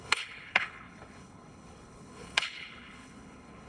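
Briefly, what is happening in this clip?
Short fighting staffs striking with sharp clacks.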